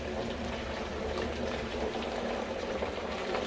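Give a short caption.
Cow urine poured in a steady stream from a plastic pot into a blue plastic drum, splashing and gurgling into the liquid inside.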